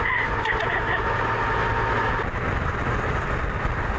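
Yamaha MT-09 Tracer's three-cylinder engine running steadily while riding at road speed, mixed with steady wind and road noise.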